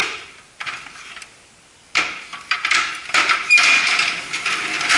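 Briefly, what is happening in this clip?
Handling noise from an Olivetti d-Copia 35 photocopier as its parts and front cover are put back and shut: scattered plastic clicks, knocks and clatter.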